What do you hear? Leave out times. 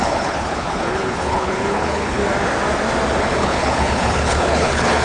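Busy city street traffic with a bus passing close by.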